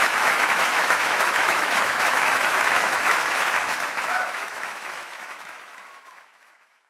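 Audience applause, steady and full, then dying away over the last few seconds.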